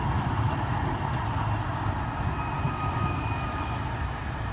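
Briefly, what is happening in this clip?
Alstom Citadis Dualis tram-train passing close by.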